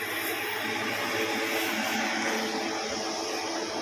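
Steady background hum and hiss of room tone, with no distinct event.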